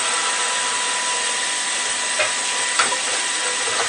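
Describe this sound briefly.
Bandsaw running with a steady whine, its blade cutting a thick wooden guitar body blank as it is fed along the curved outline.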